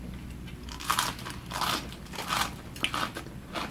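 A person chewing a crunchy mouthful of fresh leafy greens with fried fish, the crunches coming in short bursts about every two-thirds of a second.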